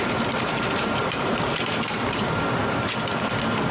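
Scattered crinkles and clicks of thermal-transfer ribbon film and its plastic roll being handled in an open Zebra label printer, over a steady hiss.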